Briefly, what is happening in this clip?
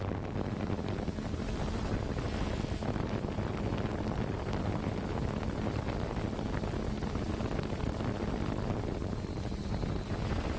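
3DR Solo quadcopter's motors and propellers running steadily in flight, picked up by the drone's own onboard camera: a constant hum under a loud rush of wind and propeller wash.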